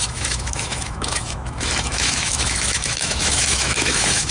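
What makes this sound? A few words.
bubble wrap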